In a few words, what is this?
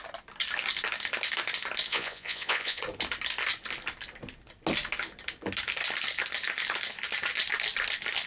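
cocktail shaker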